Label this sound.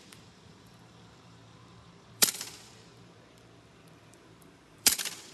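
airsoft gun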